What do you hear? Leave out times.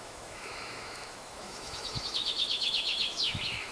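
A songbird singing a rapid, high trill that ends in a quick falling note, over faint outdoor background.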